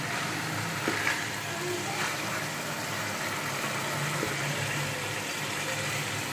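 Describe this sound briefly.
Cubed potatoes and minced beef frying in a metal pot, sizzling steadily while the potatoes are browned in the oil.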